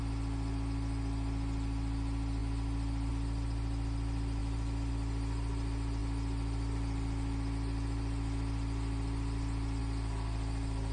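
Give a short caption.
JCB backhoe loader's diesel engine running steadily under way, heard from inside the cab, with an even drone and a steady tone that hardly change in pitch.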